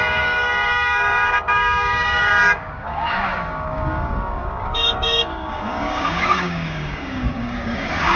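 Car horn held for about three seconds with a brief break, then a short high double toot about four and a half seconds in, while car engines rev up and down as the cars drive past.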